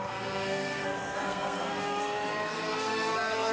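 Radio-controlled model airplane's motor and propeller droning steadily in flight. The pitch rises slightly and the sound grows a little louder near the end as the plane comes closer.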